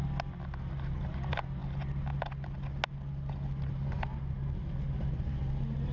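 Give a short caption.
Nissan S15 Silvia drift car's engine running at a steady, unchanging note, heard from inside the cabin, with scattered light clicks and rattles.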